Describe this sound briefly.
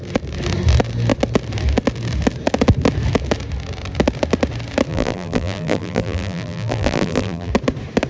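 Airshow battle pyrotechnics.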